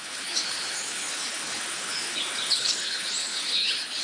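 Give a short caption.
Steady rush of a flowing river, with birds chirping and trilling on and off throughout.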